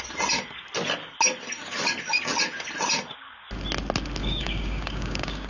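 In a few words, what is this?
rotisserie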